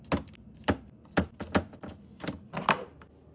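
Hard plastic taps and clacks as snack packages are set into a clear plastic organizer bin: a run of sharp, irregular knocks, about two a second.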